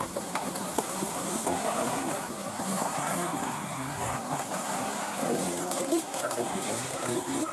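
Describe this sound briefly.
Off-road 4x4's engine revving hard under load as it climbs out of a steep mud gully, its pitch rising and falling again and again.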